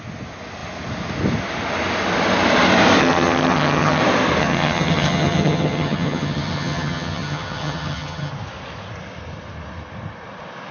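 EU07 electric locomotive running light past at speed: wheel-on-rail rushing noise that swells to a peak about three seconds in, then fades as it moves away. The sound cuts off suddenly near the end.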